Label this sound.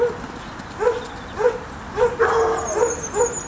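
dog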